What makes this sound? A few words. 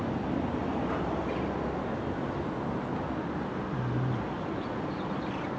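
wind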